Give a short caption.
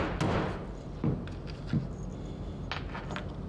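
Claw hammer driving nails into a plywood board with sharp, separate blows.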